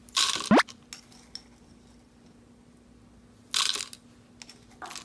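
Small kitchen handling sounds during food prep: a short rustle about half a second in that ends in a quick falling tone, and another brief rustle near four seconds in, over a faint steady hum.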